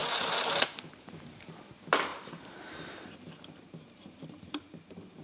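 Cordless ratchet running as it spins a bolt out of a 10-bolt rear differential cover, cutting off about half a second in. A short sharp clatter comes about one and a half seconds in, then faint handling sounds as the cover is worked loose.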